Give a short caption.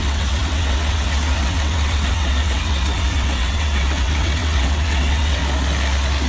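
Corded electric drill with a paddle mixer running steadily while churning wet cement slurry in a plastic bucket, a thin motor whine over a steady low hum.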